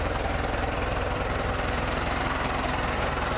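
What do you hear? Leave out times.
Tractor engine running steadily at an even speed, heard from on board.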